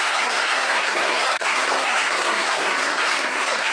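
Dinner audience applauding steadily and loudly for an award winner, with a momentary break about one and a half seconds in.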